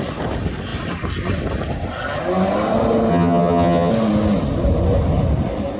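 Stand-up jet ski's two-stroke engine running at speed, its note climbing about two seconds in, holding, then dropping away near the end, over a steady wash of wind and water noise.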